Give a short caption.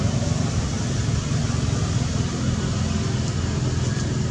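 Steady low background rumble.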